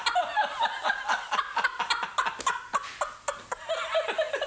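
Hearty laughter: a quick run of short laughs, several a second, with little or no speech.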